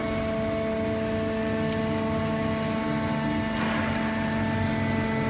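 Conveyor-fed horizontal hydraulic baler running: its motor and hydraulic pump give a steady hum of several fixed tones, with a short hiss about three and a half seconds in.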